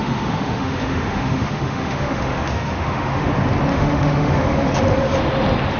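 Steady traffic and vehicle noise, with a faint tone coming in for a couple of seconds about three and a half seconds in.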